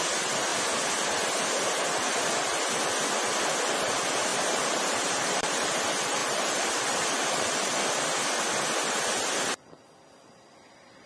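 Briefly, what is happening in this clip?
A carrier fighter jet's engines at full power with the afterburner lit on the catapult.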